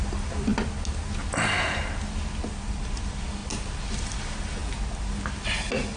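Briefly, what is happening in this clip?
Mahjong tiles clicking as players pick them up and set them down on the table: a few scattered clicks.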